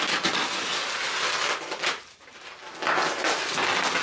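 Box cutter slicing through a cardboard box wrapped in layers of packing tape: a scratchy, crackling run of cutting noise that pauses for about a second midway, then starts again.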